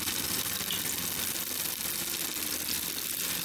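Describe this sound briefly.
Susiyam balls coated in idli batter deep-frying in hot oil in a steel kadai.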